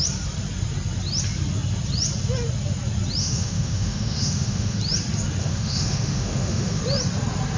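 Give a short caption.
Steady high-pitched insect drone.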